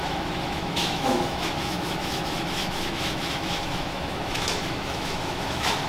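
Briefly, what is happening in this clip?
Steady rumbling background noise of a working restaurant kitchen, with a few brief clicks and clinks now and then.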